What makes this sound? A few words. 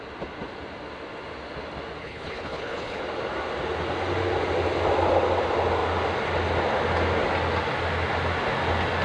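diesel train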